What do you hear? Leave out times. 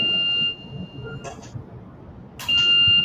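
Electrosurgical (diathermy) generator's activation tone.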